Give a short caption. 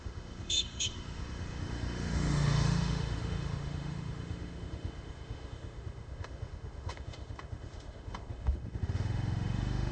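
Motor scooter running under way.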